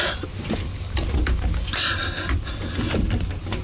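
Handheld phone being moved about: a low rumble on the microphone with scattered small clicks and rustles, and a short hiss about halfway through.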